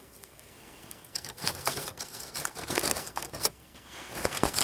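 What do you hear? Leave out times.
Aluminium foil crinkling as a foil-wrapped food parcel is picked up and handled beside campfire embers.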